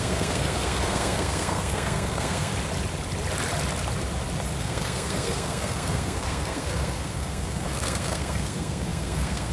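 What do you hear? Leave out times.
Sea water washing against shoreline rocks in slow swells, with steady low wind noise on the microphone.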